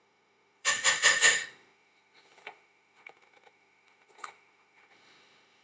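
A quick run of metal clinks about half a second in, lasting about a second, as a metal measuring spoon is knocked against a stainless steel pot after tipping in turmeric. Then faint scattered clicks and scrapes of a spoon in a metal canister of salt.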